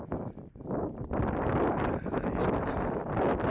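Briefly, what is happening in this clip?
Wind buffeting the microphone in loud, uneven gusts.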